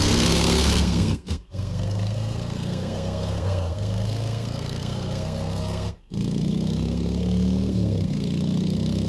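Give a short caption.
Three motorcycle recordings played back one after another, each with the engine running steadily. The first.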